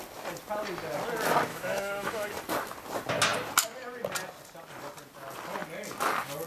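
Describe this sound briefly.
Indistinct conversation among several people.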